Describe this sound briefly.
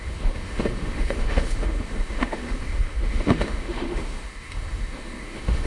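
Pivot Switchblade mountain bike rolling fast down a dirt singletrack: tyres running over dirt and stones, with irregular knocks and rattles from the bike over bumps and a low rumble of wind and vibration on the camera microphone.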